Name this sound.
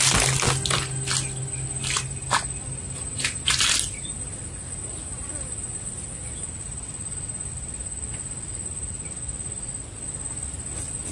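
dry vegetation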